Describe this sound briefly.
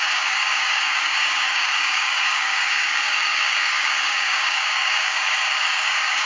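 Simulated lathe cutting sound from a CNC lathe simulator app, a steady, unchanging scraping noise while the tool runs a grooving cycle on the turned part.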